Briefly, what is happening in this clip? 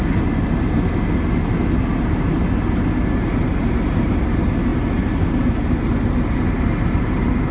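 Steady engine drone of a small aircraft, heard from inside its cabin in flight.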